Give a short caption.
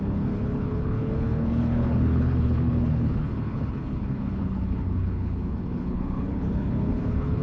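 Air-cooled, naturally aspirated 3.2-litre flat-six of a 1986 Porsche 911 Carrera 3.2 under way, its pitch rising and falling several times as it accelerates and eases off.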